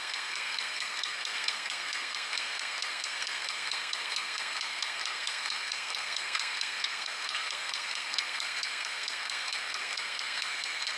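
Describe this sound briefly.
Clockwork escapement of a mechanical wind-up kitchen timer ticking as it counts down.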